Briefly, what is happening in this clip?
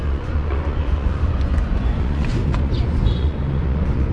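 City street ambience: a steady low rumble of traffic, with faint voices and a few short clicks.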